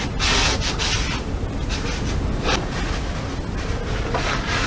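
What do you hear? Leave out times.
Paper towel wiping the surface of a wooden headboard, in bursts of quick back-and-forth rubbing strokes.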